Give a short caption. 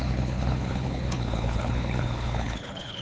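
Military 5-ton 6x6 truck's diesel engine running under load while plowing snow, with a high whine over the engine note.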